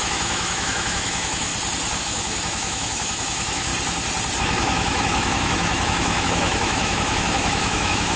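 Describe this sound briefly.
Single-cylinder stationary diesel engine running steadily, driving a band sawmill as a palm-trunk slab is fed through the blade. A hiss from the blade cutting the palm wood rises and falls a couple of times over the engine's steady pulse.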